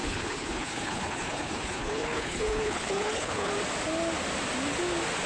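Steady rush of water over wide, rocky creek rapids. From about one and a half seconds in, a voice hums a short tune of low notes over it.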